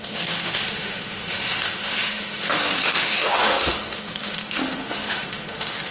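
Bubble wrap crinkling and rustling as it is pulled off a picture frame: irregular crackles, the loudest burst about halfway through.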